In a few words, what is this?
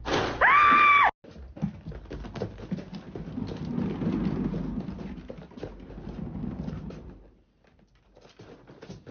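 cat wheel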